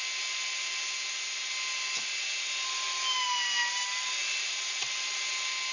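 Wood router running at full speed with a steady high whine, mounted in a homemade key-slot machine. The pitch sags briefly about three and a half seconds in as the bit is lowered and cuts a slot into the wooden workpiece.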